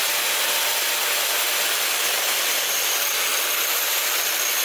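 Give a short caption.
Power tool grinding the steel of a sword blade made from a leaf spring.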